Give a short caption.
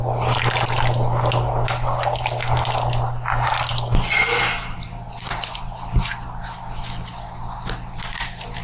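Kitchen food-preparation sounds: scattered knocks, clicks and crunchy rustles of ingredients and utensils being handled, over a steady low hum.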